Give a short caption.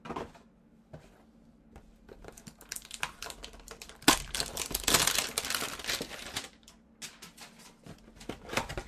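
Cardboard hanger boxes of 2019-20 Panini Prizm Basketball cards being torn open and handled, with packaging crinkling.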